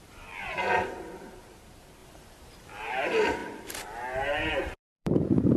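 Red deer stag roaring in the rut: one call about half a second in and a longer run of calls from about three seconds in, each falling in pitch. About five seconds in the sound cuts off and gives way to steady wind noise on the microphone.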